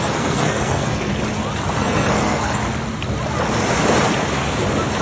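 Small lake waves lapping and splashing in shallow water at the shoreline, with wind rumbling on the microphone.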